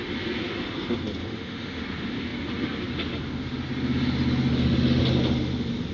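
Motor vehicle passing: a low engine hum over a steady rush of traffic noise swells to a peak about four and a half seconds in, then eases off.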